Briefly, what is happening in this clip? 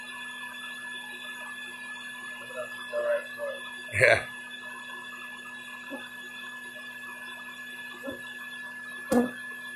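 Live-bee removal vacuum running with a steady hum, its suction turned down low for collecting bees.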